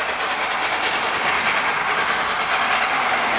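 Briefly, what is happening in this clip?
LNER Peppercorn A2 three-cylinder Pacific steam locomotive 60532 'Blue Peter' approaching under steam with a train of coaches: a steady dense chuffing and rumble of exhaust and wheels on the rails.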